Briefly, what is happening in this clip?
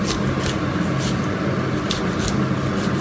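Steady hum of kitchen machinery, with scattered sharp clicks and taps, in clusters, of a knife working over a large salmon.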